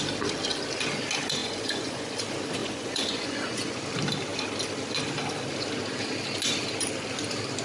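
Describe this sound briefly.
Soaked tamarind squeezed and mashed by hand in water in an aluminium bowl: soft wet squishing and sloshing, with scattered sharp clinks against the metal bowl. A faint steady hum runs underneath.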